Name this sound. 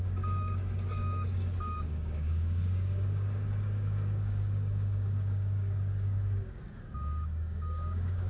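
heavy machinery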